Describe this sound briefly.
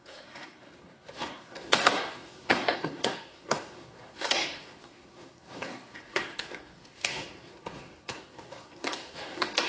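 Staple gun firing sharp single shots into the bottom flange of an aluminium trailer siding panel, fastening it to the wall studs. Between shots, the thin aluminium siding clicks and rattles as it is pressed and shifted into place.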